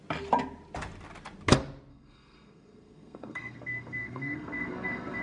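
Microwave oven being set and started: a few handling clicks and one sharp clack about one and a half seconds in, then a quick run of short high keypad beeps, and the oven starts running with a steady hum.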